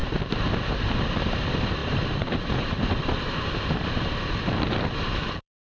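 Heavy wind buffeting the microphone of a moving scooter, a loud rushing noise that cuts off suddenly near the end.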